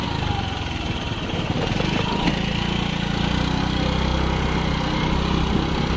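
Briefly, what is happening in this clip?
A vehicle engine running steadily.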